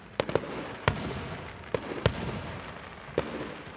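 Aerial fireworks bursting: about six sharp bangs in four seconds, irregularly spaced, the loudest just over two seconds in.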